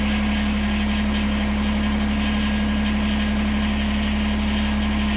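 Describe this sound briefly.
Kubota BX23S compact tractor's three-cylinder diesel engine starts and runs at a steady idle.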